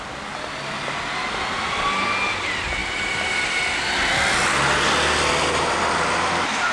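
Road traffic with a motor vehicle's engine running and drawing closer, growing louder about halfway through, with a few thin high tones over the traffic noise.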